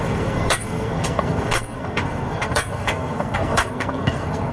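Hammer blows on a red-hot leaf-spring steel cleaver blank on an anvil: a heavy strike about once a second, each with a brief metallic ring, and lighter knocks in between.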